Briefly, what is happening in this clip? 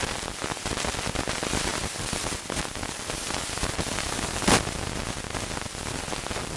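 Mountain bike rattling and crackling as it rolls fast down a leaf-covered forest trail, with wind rushing on the microphone.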